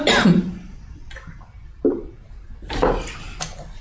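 A woman clears her throat with a short voiced sound falling in pitch, her voice hoarse from a frog in her throat. A few faint clicks and shuffling sounds follow as she moves about.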